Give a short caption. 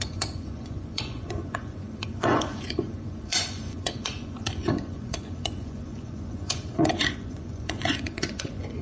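Metal spoon clinking and scraping against a glass jar while scooping out honey-soaked lemon slices: irregular light clicks and taps.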